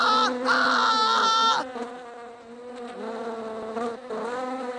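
Swarm of bees buzzing, a steady drone. A louder, higher, wavering sound rides over the buzz for about the first two seconds, then only the buzzing is left.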